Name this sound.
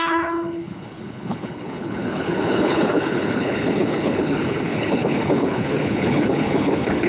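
train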